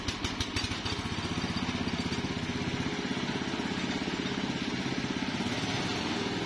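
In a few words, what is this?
grass chopper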